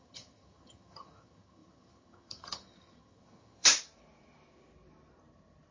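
A small cologne spray bottle being sprayed and handled: about seven short, sharp hissing spurts and clicks, the loudest about two-thirds of the way through.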